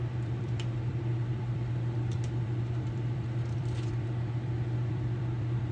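A steady low machine hum runs throughout, with a few faint light ticks scattered over it.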